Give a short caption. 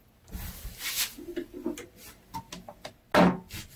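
Water poured from a plastic container into a toilet bowl in long, steady splashing pours. The last pour is hot water rinsing the bowl. Between the pours there are a few sharp knocks and clunks.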